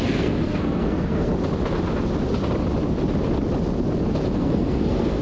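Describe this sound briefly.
Steady low running rumble of a Bernese Oberland Railway train in motion, heard from inside the carriage.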